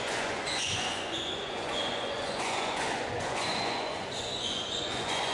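Squash rally ending: sharp smacks of the ball off racquet and walls near the start, and players' shoes squeaking on the wooden court floor in short, high squeaks that recur through the rest.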